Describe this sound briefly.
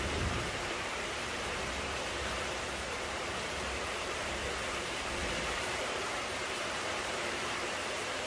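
Heavy tropical downpour: a dense, steady hiss of rain falling on a garden and swimming pool.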